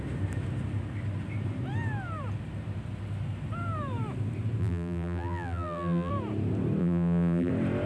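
Newborn kittens mewing for their mother: three thin, high calls, each rising then falling, the last one drawn out. A low background hum swells near the end.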